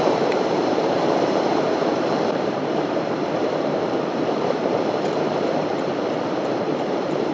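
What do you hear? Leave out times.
Steady road and tyre noise heard inside a car moving at highway speed, an even rush with no horn or distinct engine note standing out.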